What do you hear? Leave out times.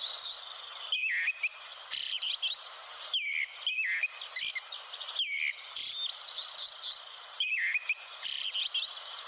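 Eyebrowed thrush (anis kuning) singing.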